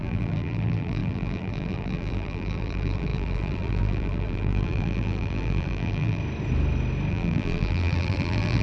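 Scania N230UD Omnidekka double-decker bus's five-cylinder diesel engine running steadily, heard from inside on the upper deck, growing louder over the last few seconds.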